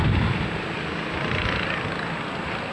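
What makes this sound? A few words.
wind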